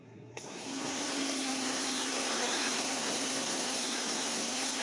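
Ryobi 1900 psi electric pressure washer coming on suddenly about half a second in, then running steadily: a constant motor-and-pump hum under the loud hiss of the 15-degree nozzle's jet spraying concrete.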